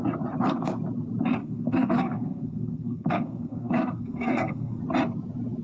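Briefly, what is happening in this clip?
Pen writing on paper: faint, short, irregular scratching strokes.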